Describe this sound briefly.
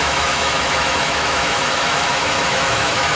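Firework fountain from a Lesli Bestseller 'Big Show' pack spraying sparks with a loud, steady rushing hiss.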